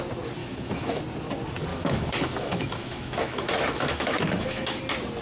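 Handling noise of speaker wire being pulled through the rubber wiring grommet between the door and the cab: scattered clicks, light rustling and rubbing, with two louder knocks about two and four and a half seconds in.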